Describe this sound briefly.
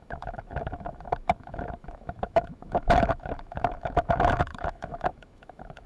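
Underwater handling noise picked up by a spearfisher's camera: bursts of rustling and scraping.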